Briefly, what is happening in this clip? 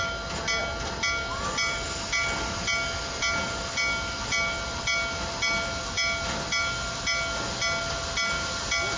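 Nickel Plate Road 765, a 2-8-4 Berkshire steam locomotive.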